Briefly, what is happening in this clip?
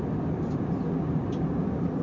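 Airbus A321-231 passenger cabin in flight: a steady, even drone of airflow and its IAE V2500 engines, heavy in the low end, with no changes.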